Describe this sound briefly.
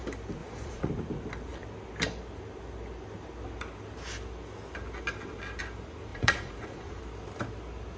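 Hands handling the aluminium mount and plastic parts of a trolling motor: irregular clicks, light knocks and rubbing.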